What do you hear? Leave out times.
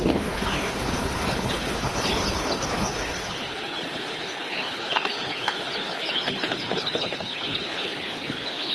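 Lone duckling peeping: short, high calls repeated in quick runs, with other bird chirps and a steady outdoor background hiss.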